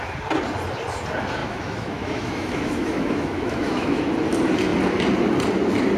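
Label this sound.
vehicle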